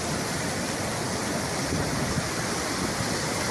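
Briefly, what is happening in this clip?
Floodwater of a swollen river rushing past in turbulent waves.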